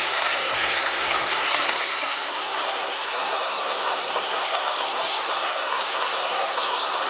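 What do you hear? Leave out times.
Small forest brook babbling steadily as it flows through a shallow channel.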